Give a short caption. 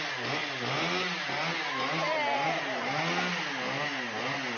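Chainsaw engine running and revving up and down over and over in short blips as the chain shaves the skin off an apple.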